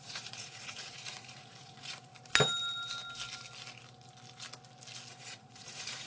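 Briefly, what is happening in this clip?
Plastic bag crinkling and rustling as a bag of syrup is squeezed out into a steel basin.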